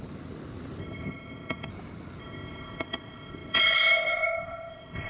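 A single bell strike about three and a half seconds in, ringing out and fading over about a second and a half. Before it come two pairs of quick sharp clicks, over a faint low rumble.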